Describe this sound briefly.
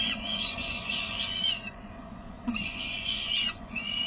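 Peregrine falcon chicks begging for food while being fed.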